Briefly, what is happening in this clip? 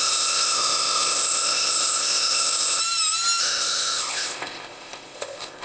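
Small high-speed rotary tool with an abrasive wheel grinding the steel teeth of a pipe vise jaw: a high whine that wavers in pitch as it bears on the metal.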